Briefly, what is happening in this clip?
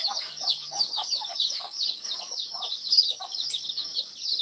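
A flock of feeding chickens clucking, over a dense, continuous run of rapid high chirping. A few sharp knocks stand out.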